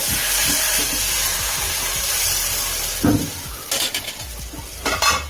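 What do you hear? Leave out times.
Thin batter poured from a ladle onto a hot griddle, sizzling loudly at once.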